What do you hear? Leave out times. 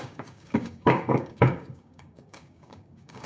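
A deck of tarot cards being shuffled by hand, in several short bursts with quieter gaps between them.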